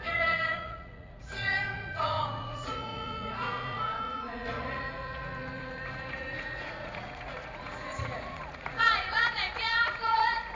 Ketagalan Boulevard, Zhongzheng District - Protest
Self-Help Association of speech, Sony PCM D50 + Soundman OKM II
Taipei City, Taiwan, 18 August 2013